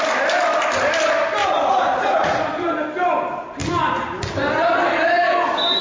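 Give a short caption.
Volleyball being played in a gymnasium: players and spectators shouting and chattering throughout, and a volleyball bouncing and thudding on the hardwood floor.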